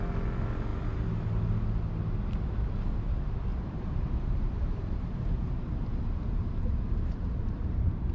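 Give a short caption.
Road traffic.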